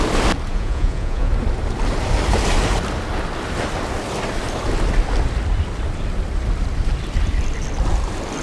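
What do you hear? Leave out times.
Ocean surf washing and splashing against jetty rocks, with wind buffeting the microphone as a steady low rumble.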